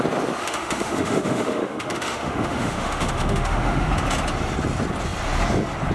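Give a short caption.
Heavy diesel dump truck engines running at work: one truck tipping and pulling away from the dirt pile, another backing up to it.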